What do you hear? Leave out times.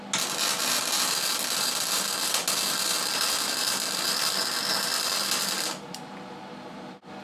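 Wire-feed (MIG) welder laying weld beads on a steel engine-mount bracket.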